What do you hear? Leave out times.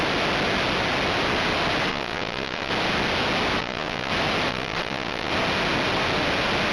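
Steady, loud rushing hiss of wind and propeller noise, heard through a small camera's microphone mounted on a Multiplex FunJet Ultra electric pusher model jet in flight.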